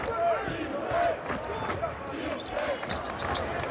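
Basketball dribbled on a hardwood court, with short sneaker squeaks from players cutting, over the murmur of an arena crowd.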